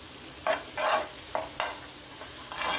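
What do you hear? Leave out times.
Butter sizzling as it melts in a hot nonstick frying pan, while a fork pushes the lump of butter around, scraping on the pan in a series of short strokes.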